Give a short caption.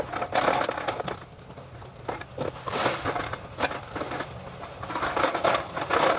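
Plastic garbage bags rustling and crinkling, with recyclables clattering as they are tipped and sorted into plastic bins, in irregular spells with many sharp clicks.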